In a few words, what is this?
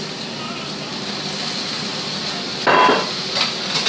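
frying pan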